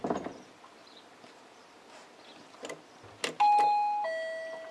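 Two-tone ding-dong doorbell chime, a high note stepping down to a lower one that rings and fades. It is set off by a click about three and a half seconds in as a dog presses the ball-shaped doorbell button with its nose. A short rustling burst comes near the start.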